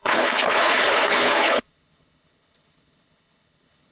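Aircraft headset intercom briefly opening, letting through about a second and a half of the Cessna 172's engine and cabin noise with three sharp clicks as the headset is handled, then cutting off abruptly.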